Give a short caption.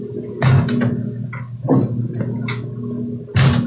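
Bowls being taken out of a kitchen cabinet and handled.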